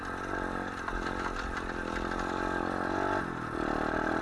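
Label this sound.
motorcycle engine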